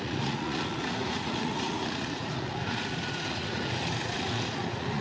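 Engines of several demolition-derby pickups and SUVs running and revving together, making a steady, loud din.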